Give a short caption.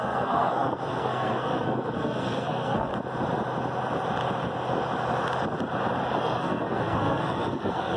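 Farmall diesel tractor engine running steadily on the road, mixed with heavy wind noise on the microphone of a following car.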